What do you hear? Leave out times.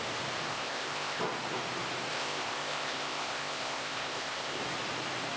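Waterfall: a wide sheet of water pouring over a low wall into a shallow pool, a steady rushing hiss at a constant level.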